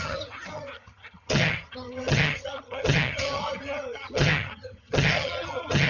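Six hard whacks of blows landing, about one every three-quarters of a second with a short pause in the middle, as a metal basin is brought down on a man. A voice cries out continuously between the blows.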